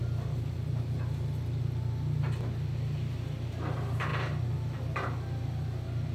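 A flat metal blade scraping and tapping as grilled eel is slid off it into a plastic takeout box: a few short scrapes and clicks in the middle, over a steady low hum.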